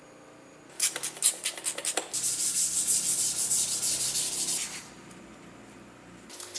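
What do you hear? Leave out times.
Sandpaper (P500 wet-or-dry) rubbed by hand back and forth along the cast-steel blade of a Peugeot Frères drawknife. It comes in three spells of scratching.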